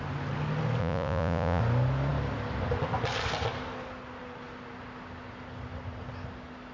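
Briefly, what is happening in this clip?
Tuned 4.0-litre twin-turbo V8 of an ABT Audi RS7-R accelerating hard in several bursts.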